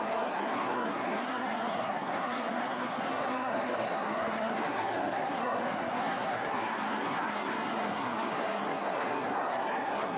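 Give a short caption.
A pack of 410 winged sprint cars racing, their 410-cubic-inch V8 engines blending into a steady, unbroken drone whose pitch wavers up and down as the cars go around the track.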